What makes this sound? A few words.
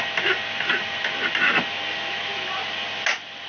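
switch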